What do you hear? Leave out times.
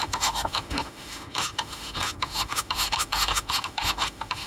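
Rapid rasping and clicking of plastic on plastic as a USB charger socket's threaded body and its plastic retaining ring are turned by hand in a plastic holder panel, with fingers rubbing on the plastic.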